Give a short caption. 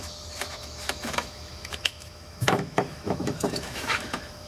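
Cardboard template sheets being shifted, pressed and slid against the ribs and floor of an aluminum jon boat: irregular rustling, scraping and light knocks.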